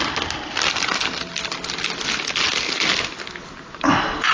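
Plastic wrapping crinkling and crackling in irregular bursts as a thick steak is handled, with a short louder sound just after 4 seconds.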